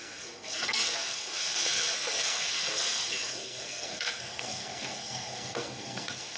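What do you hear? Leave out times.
Small toy train parts, a wheel set and loose rings, clicking and clinking as they are handled and fitted.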